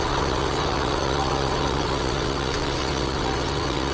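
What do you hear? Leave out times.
Steady mechanical hum of running aquarium equipment: several low, even tones with a light hiss over them, unchanging throughout.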